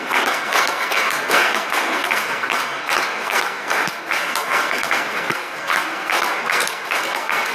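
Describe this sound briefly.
Concert-hall audience applauding.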